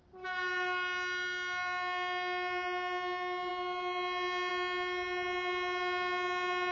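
Swedish air raid siren sounding one steady, unwavering tone rich in overtones: it starts abruptly about half a second in, holds for about seven seconds, then drops to a much fainter lingering tone near the end.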